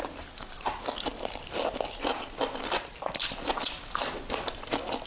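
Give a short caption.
Close-miked eating by hand: wet chewing and lip smacks of rice with paneer gravy, with many short crunchy clicks scattered throughout.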